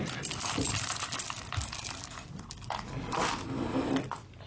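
Cereal bag crinkling and rustling as it is handled, with irregular sharper crackles.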